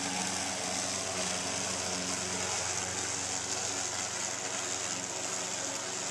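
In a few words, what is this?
lawn mower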